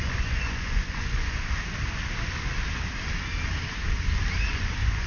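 Wind buffeting the microphone in an uneven low rumble over a steady outdoor hiss, with a few faint, brief bird chirps.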